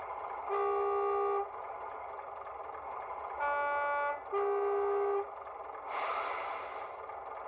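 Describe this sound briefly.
Sound decoder in a model GWR diesel railcar, played through its small onboard speaker: the diesel engine idles steadily while the horn sounds three short toots.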